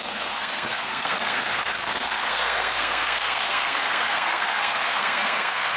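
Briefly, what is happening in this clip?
00 gauge model train running along the layout track.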